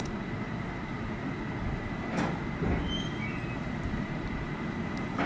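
Steady low background rumble and hiss with a faint high whine, broken by a few short, sharp clicks a few seconds apart as the computer's keyboard and mouse are worked.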